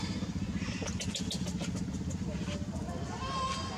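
Motorcycle engine idling steadily, with a quick cluster of sharp clicks about a second in and a brief high squeak near the end.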